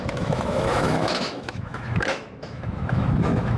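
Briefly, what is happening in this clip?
Skateboard wheels rolling on concrete, broken by sharp board clacks.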